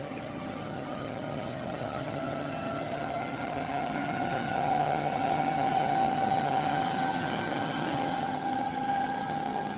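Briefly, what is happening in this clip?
Rolls-Royce Derwent centrifugal-flow turbojet starting up: a whine rising slowly as the engine spools on the starter.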